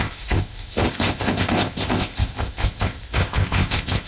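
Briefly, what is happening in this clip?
A homemade pounce bag (two socks filled with talcum powder) patted over and over onto a perforated paper pattern, pushing powder through the holes to mark the outlines.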